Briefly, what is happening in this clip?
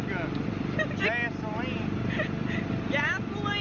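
Small gasoline engine of a Tomorrowland Speedway ride car running steadily as the car drives along the track, with voices over it.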